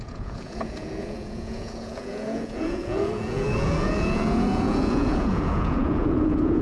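Razor RSF650 electric dirt bike, converted with a 5000 W Electro & Co kit on a 72 V battery, accelerating: the motor and chain drive whine rises in pitch twice and then holds steady near the end, over wind rush on the microphone.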